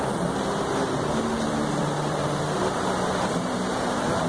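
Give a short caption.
Heavy flow of water gushing steadily out of a water-park raft slide's exit into the splash pool, a loud continuous rush.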